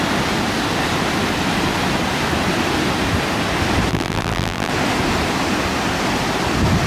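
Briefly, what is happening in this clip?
A river in spate after heavy rain: fast, swollen floodwater rushing steadily.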